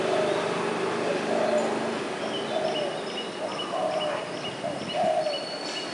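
Spotted doves cooing: a run of short, low coos, about one or two a second, with thin high chirps repeating behind them.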